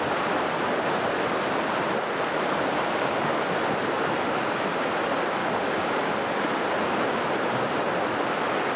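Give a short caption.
River rapids: fast white water rushing over and around boulders, a steady, unbroken rush of water.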